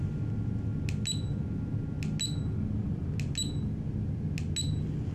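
Four presses of the SELECT button on a Nitto Kohki brushless electric screwdriver's control panel, a little over one a second. Each press is a small click followed at once by a short, high beep, stepping the setting to the next function number.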